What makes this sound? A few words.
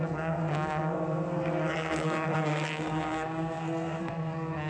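race car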